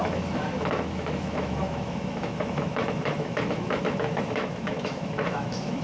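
Screw cap being twisted onto a metal water bottle: a run of small clicks and ticks, thickest between about two and a half and four and a half seconds in, over a steady low hum.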